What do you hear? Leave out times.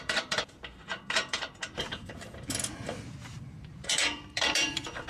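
Ratcheting wrench clicking in short runs of quick clicks as nuts are run down onto the bolts of an exhaust flange joint.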